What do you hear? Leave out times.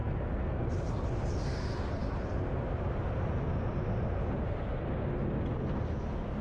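Go-kart running at speed around an indoor track, heard from the driver's seat: a steady, loud mix of the kart's drive and its tyres on the track surface.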